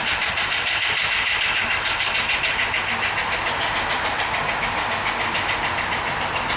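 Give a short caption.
Narrow-gauge steam locomotive working hard up a 1 in 50 gradient.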